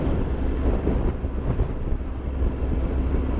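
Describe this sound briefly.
Wind rushing over the microphone of a moving motorcycle, with the low drone of the Triumph Tiger Explorer 1200's three-cylinder engine underneath.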